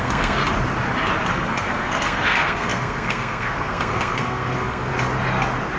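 3-metre-wide automatic fabric spreading machine running as it lays fabric: a steady motor hum with irregular mechanical ticks and clicks.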